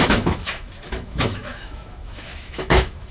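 Handling noise: a brief rustling hiss, then a few scattered clicks and knocks of hard objects being moved, the loudest about two and a half seconds in.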